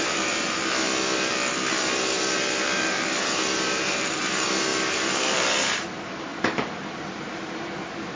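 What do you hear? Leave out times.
Electric dog grooming clippers running while trimming fur on a Brittany spaniel's ear.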